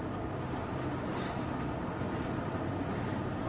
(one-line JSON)
{"title": "Midday Bells - Earl Street South, Dublin", "date": "2011-07-18 12:00:00", "description": "Church Bells, Traffic, Seagulls, Sirens, Street, Wind.", "latitude": "53.34", "longitude": "-6.28", "altitude": "20", "timezone": "Europe/Dublin"}